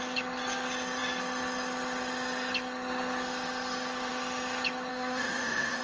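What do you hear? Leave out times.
Bandsaw running with a steady hum while its blade cuts curved shapes in hardwood boards; the cutting noise comes and goes, with short ticks and knocks as the wood is pushed and turned against the blade.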